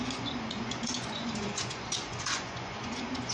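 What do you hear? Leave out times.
A handful of short, sharp, irregular clicks and taps of Beyblade spinning tops, plastic with metal discs, being picked up out of a plastic stadium and handled between battles.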